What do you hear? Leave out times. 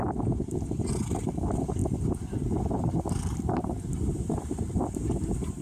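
A horse moving on turf, with soft, irregular hoofbeats, over a steady low rumble of wind on the microphone.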